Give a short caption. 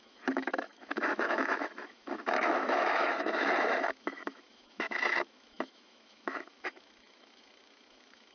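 Muffled rubbing and water-movement noise recorded by a Polaroid Cube's own microphone from inside its sealed waterproof case while submerged. It comes in irregular bursts.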